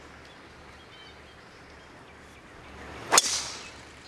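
Golf driver swung into a teed ball: a short rising swoosh of the swing ending in one sharp crack of impact a little over three seconds in.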